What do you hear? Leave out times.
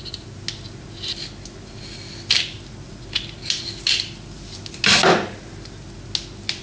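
Y-shaped vegetable peeler scraping strips of skin off a kiwi fruit: scattered short rasping strokes and clicks.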